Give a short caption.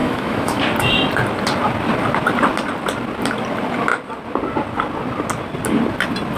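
Close-miked crunching and chewing of a piece of unglazed clay pot, with many sharp, irregular cracks as the clay breaks between the teeth.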